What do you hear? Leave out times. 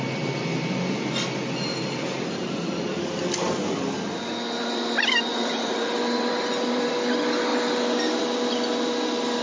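A motor-driven machine running steadily.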